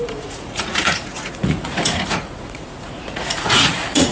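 Scattered short scraping and rubbing strokes as a resin roller and brush are worked over a wet fiberglass layup, with a sharper knock near the end.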